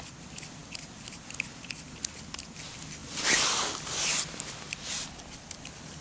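Handling noises: scattered faint clicks and two brief rustles, the louder one about three seconds in, as the angler's jacket and small ice-fishing rod are moved.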